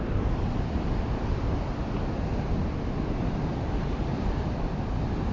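Steady rush of a swift river current churning along a concrete wall, with wind rumbling on the microphone.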